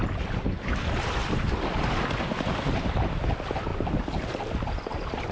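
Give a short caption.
Wind buffeting the camera microphone, with water splashing as a swan beats its wings and runs across the pond surface to take off.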